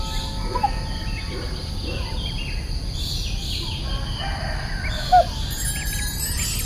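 Outdoor pond ambience: a steady low background rumble with scattered short bird chirps and calls, one louder call a little past five seconds in.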